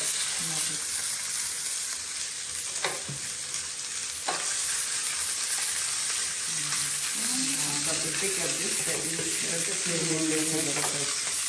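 Oxtail pieces sizzling steadily as they brown in hot oil in a pot. A few sharp clicks of metal tongs against the pot come as the meat is turned.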